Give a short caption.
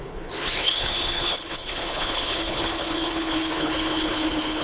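Cordless drill boring pocket holes in a walnut leg with a stepped pocket-hole bit in a Kreg jig. A few clicks come first.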